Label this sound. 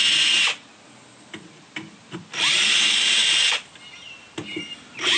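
cordless drill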